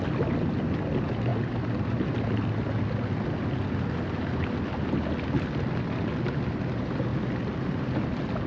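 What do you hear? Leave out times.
A huge flock of cormorants on the water: a dense, steady patter of small splashes and wingbeats as birds move and lift off, over the low, steady hum of a Sea-Doo GTX 170 idling.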